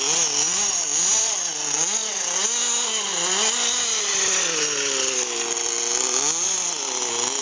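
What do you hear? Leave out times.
Veco .21 two-stroke glow-plug model engine of a 1978 Yankee RC buggy, revving up and down over and over in quick swings.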